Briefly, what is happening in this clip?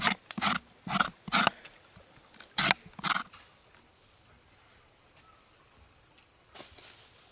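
A kitchen knife scrapes and cuts raw vegetables on a wooden board.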